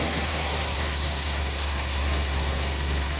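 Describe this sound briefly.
Band sawmill machinery running steadily without cutting, a loud, even motor hum.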